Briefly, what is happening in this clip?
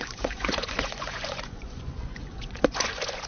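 A dry sandy clay block being dunked, squeezed and crumbled by hand in a tub of water: water sloshing, pouring and trickling in uneven bursts, with small crisp crackles as the block breaks apart and dissolves.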